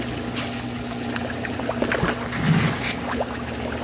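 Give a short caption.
Water trickling and pouring into a fish tank from the filtration system's return, over a steady low hum from the circulation pumps, with a few small splashes.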